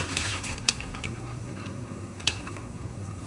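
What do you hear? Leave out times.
A bulldog panting, with a few short whimpers.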